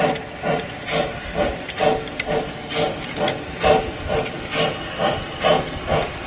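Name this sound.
model steam locomotive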